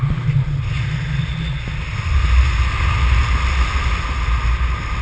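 Airflow buffeting the camera microphone in paragliding flight: a steady low rumble with a faint hiss above it, swelling a little about one and a half seconds in.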